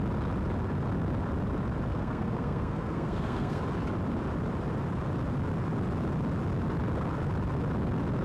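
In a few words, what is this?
wind noise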